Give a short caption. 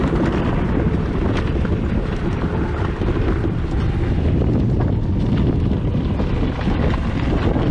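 Wind buffeting the microphone over the steady rumble of a Hecht 59399 Army electric ATV on the move.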